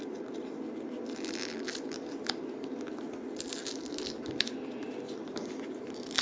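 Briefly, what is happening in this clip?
Glued back cover of a U8 smartwatch being pried and peeled off with a pin: scattered small clicks and scrapes over a steady low hum.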